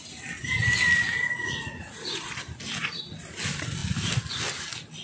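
An animal call: one drawn-out high note, falling slightly, lasting just over a second, about half a second in. Around it, leafy vines rustle as they are handled.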